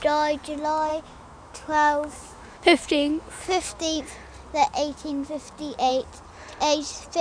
Efford Walk Two: Reading gravestone in Elephants graveyard - Reading gravestone in Elephants graveyard